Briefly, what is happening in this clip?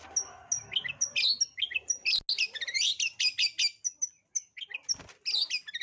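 Long-tailed shrike singing vigorously in its aggressive, challenging 'narung' mode: a fast, almost unbroken stream of short, high, chattering notes and whistled phrases, with only brief pauses.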